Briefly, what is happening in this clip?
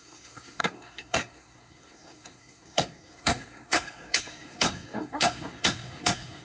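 Chickens clucking.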